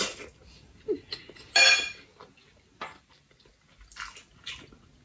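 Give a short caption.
Eating sounds: chewing and sucking on a piece of bone-in chicken.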